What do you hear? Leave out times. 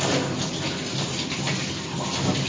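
Water running steadily from a kitchen tap into a stainless steel sink, splashing as something is rinsed under it.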